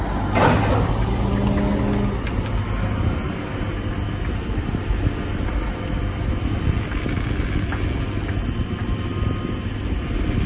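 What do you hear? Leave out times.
Diesel power pack of a heavy self-propelled transport trailer running steadily.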